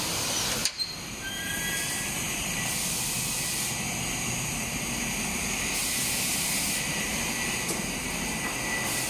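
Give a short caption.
Gema powder coating plant running: a steady rushing hiss of moving air with a thin high whine.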